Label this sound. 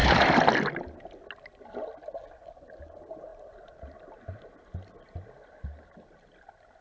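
water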